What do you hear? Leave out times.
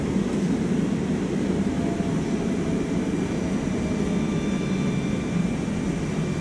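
Interior of a Moscow metro Oka train car at a station stop: a steady low rumble of the train.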